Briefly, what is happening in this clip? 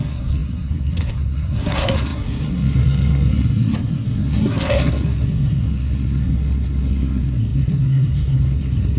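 Portable generator's small engine running steadily.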